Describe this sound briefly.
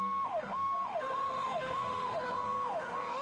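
Fire truck sirens and air horn. A siren yelps quickly.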